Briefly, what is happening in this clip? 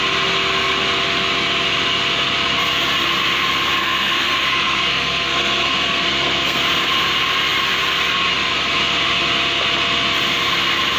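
Sawmill band saw running steadily and ripping lengthwise through a rubber-wood log. The blade's continuous hiss through the wood sits over the steady hum of the machine.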